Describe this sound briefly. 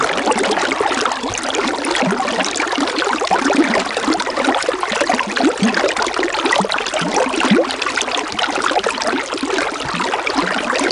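Gentle lake waves lapping at the shore: a steady wash of water full of small splashes and trickles.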